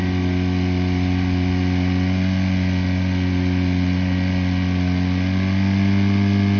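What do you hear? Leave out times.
Portable fire pump engine running hard and steady as it drives water through the laid attack hoses to the nozzles.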